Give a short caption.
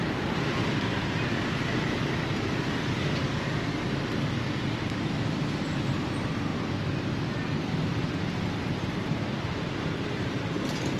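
Steady outdoor street ambience dominated by road traffic noise from passing vehicles.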